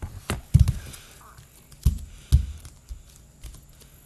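Children's bare feet stepping and stomping on a hard floor close by: about five irregular low thumps with a few light clicks, the loudest a little under a second in.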